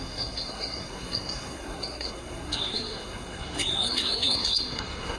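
Green sandpiper calling: a run of high whistled notes, first short and level, then quick series of upslurred notes. A single sharp click sounds about five seconds in.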